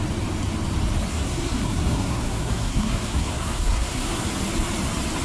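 Steady low rumble with a light hiss of outdoor background noise, with no animal calls.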